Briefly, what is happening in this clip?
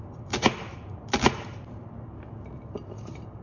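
Kitchen knife slicing an onion on a cutting board.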